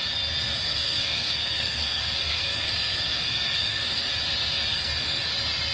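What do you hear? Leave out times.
Corded DeWalt rotary polisher running steadily with an 8-inch Turbobuff foam compound pad, buffing compound.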